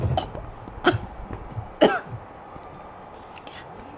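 A woman coughing three times, about a second apart, just after swallowing a shot of vinegar that catches in her throat.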